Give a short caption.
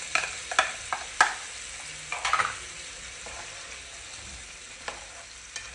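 Fish curry in mustard sauce sizzling steadily in a non-stick frying pan.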